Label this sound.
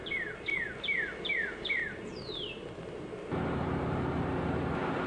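bird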